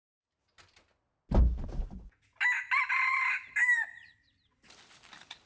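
A loud, deep thump, then a rooster crowing once, a wavering call of about two seconds that slides down at its end. Faint rustling footsteps on dry leaves come in near the end.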